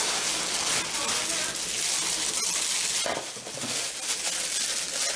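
Thin plastic bag crinkling and rustling as a wrapped item is handled and pulled from a cardboard box, with one sharp click about three seconds in.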